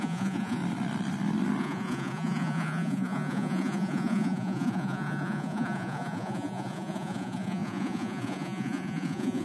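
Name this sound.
motorcycle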